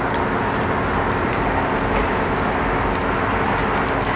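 A steady low hum with faint, scattered clicks of small parts being handled by hand.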